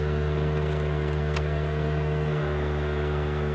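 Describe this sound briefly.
Car engine running steadily in gear, turning a drive wheel fitted with a screw-cone log splitter, while logs are forced onto the spinning cone and split.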